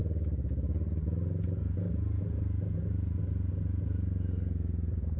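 Kawasaki Teryx KRX 1000 side-by-side's parallel-twin engine running steadily while driving along a rocky dirt trail, with a few faint clicks and rattles.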